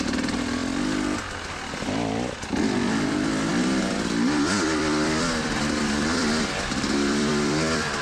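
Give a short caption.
Husqvarna TE 250i two-stroke dirt bike engine being ridden, revving up and down continually as the throttle is worked, with a few brief drops when the throttle is shut.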